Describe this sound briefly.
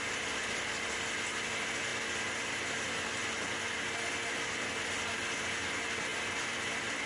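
Countertop blender grinding raw peanuts in water.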